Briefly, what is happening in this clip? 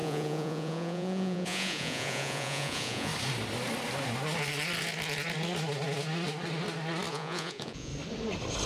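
Rally cars at full speed on a gravel stage, one after another: engines revving hard, rising in pitch and dropping back in steps through gear changes.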